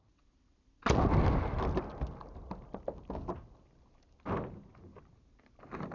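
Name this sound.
air rifle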